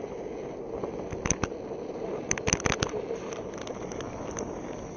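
Electric skateboard rolling over rough pavement: a steady rolling noise with irregular sharp clicks and cracks, most of them clustered about halfway through.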